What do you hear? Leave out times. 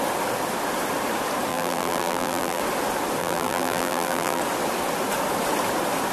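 Fast, turbulent water of the Botan River rushing over rocks and standing waves: a steady, unbroken rush of flowing water.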